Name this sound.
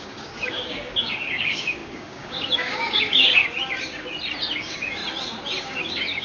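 songbird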